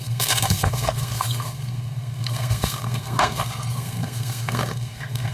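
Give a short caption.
Cardboard box sleeve scraping and rustling as a small plastic case is slid out of it.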